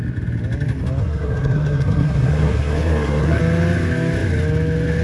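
Snowmobile engine running under way, rising in pitch as it accelerates, holding steady, then easing off near the end.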